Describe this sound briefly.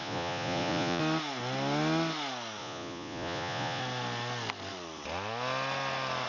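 Stihl chainsaw cutting through a fallen log.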